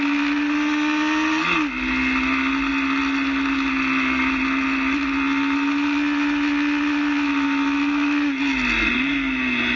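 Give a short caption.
160 cc pit bike's single-cylinder four-stroke engine running hard, heard from on board. The revs hold high.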